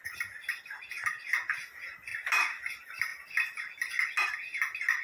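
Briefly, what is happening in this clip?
Fork beating eggs in a ceramic plate: a quick, irregular run of metal-on-china clinks and scrapes, with a few louder knocks.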